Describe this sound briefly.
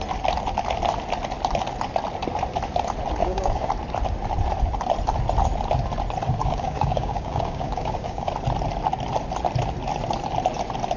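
Shod hooves of a column of Household Cavalry horses clip-clopping on the road at a slower pace, a dense continuous stream of hoofbeats from many horses.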